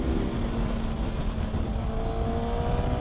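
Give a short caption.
2021 Kawasaki ZX-6R's inline-four engine running under way.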